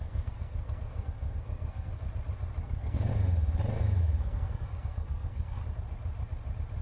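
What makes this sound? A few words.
motorcycle engine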